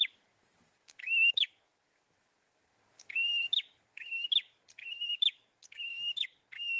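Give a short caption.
Caged prenjak singing in full voice: loud, sharp, rising chirp notes, given singly and in quick runs of three to six.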